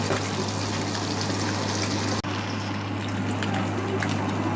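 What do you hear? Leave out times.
Oil sizzling as fish pieces shallow-fry in a nonstick pan, with a few sharp clicks of a slotted spatula against the pan, over a steady low hum.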